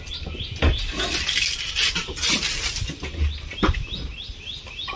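A desi cow drinking from a steel pail, with sharp knocks of the pail and low gulping. A small bird chirps over it, about three short chirps a second.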